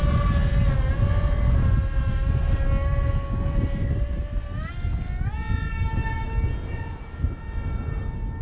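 Electric motor of a 3D-printed RC F-35C jet model whining steadily. Its pitch rises about four and a half seconds in as the throttle is advanced, then holds at the higher pitch. Wind rumbles on the microphone underneath.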